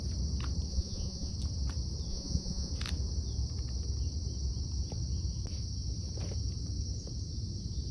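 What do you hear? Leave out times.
Steady high-pitched chorus of crickets and other insects, unbroken throughout.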